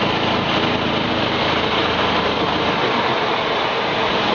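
Golf cart driving along a paved street: a steady rush of wind and tyre noise with a low motor hum underneath.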